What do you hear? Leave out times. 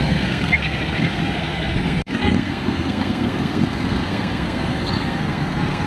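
Road traffic driving through floodwater running across the road: motorcycle and car engines mixed with the steady rush and splash of water.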